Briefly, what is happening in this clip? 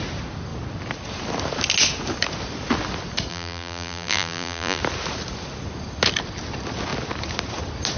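Small wood campfire crackling.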